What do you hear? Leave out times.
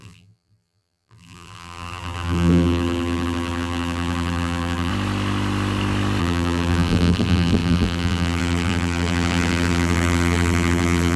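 775 DC motor spinning a nebulizer's air piston compressor through a drill chuck.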